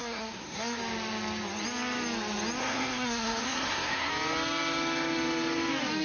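Small folding quadcopter drone's propellers whining close up as it is caught by hand. The pitch wavers up and down as the motors adjust, holds steadier and a little higher, then drops slightly near the end.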